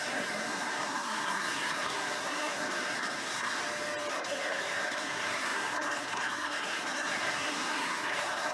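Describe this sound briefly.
Hoover Elite 350 upright vacuum, fitted with a 7-blade fan and a dual-row bristle brush roll, running steadily while pushed back and forth over carpet: a steady rush of air with a steady whine over it.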